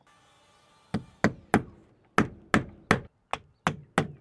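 Hammer blows nailing trim against a window frame: about nine sharp strikes, roughly three a second in short groups, starting about a second in.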